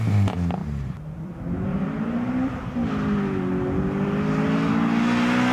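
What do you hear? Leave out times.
2008 Acura TSX's four-cylinder engine, mostly on its stock exhaust, revving and pulling hard several times, its note climbing and dropping with each rev.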